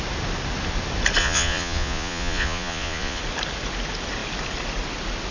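Water splashing around a kayak, with a short cluster of splashes and clicks about one and a half seconds in and a few fainter ones after, over a steady low rumble.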